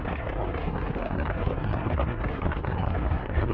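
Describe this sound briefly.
Steady, loud wind noise buffeting the microphone of a camera on a moving motor scooter.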